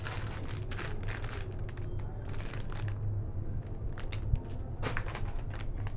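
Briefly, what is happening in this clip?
Irregular rustling and clicking of items being handled, over a steady low hum.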